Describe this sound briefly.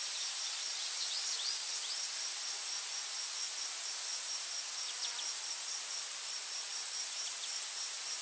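Chorus of insects: a steady, high-pitched drone with a rapid, evenly pulsed chirping beneath it, and a few faint short chirps here and there.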